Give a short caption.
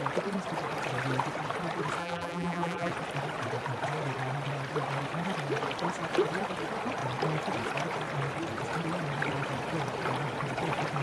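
Continuous running water like a babbling stream, full of small splashes and trickles, with a low hum underneath.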